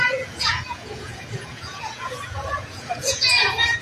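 Voices of an outdoor crowd: adults and children talking and calling out at scattered moments, with one voice louder near the end.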